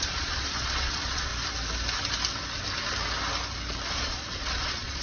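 Grilled cheese sandwich, its bread coated in mayo, frying in a pan: a faint, steady sizzle with scattered light crackles.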